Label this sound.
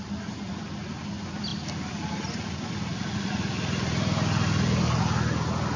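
vehicle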